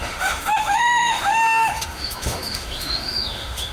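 A rooster crowing once, a single crow lasting about a second, starting a little under a second in.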